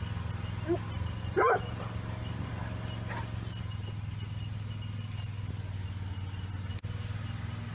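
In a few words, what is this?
dog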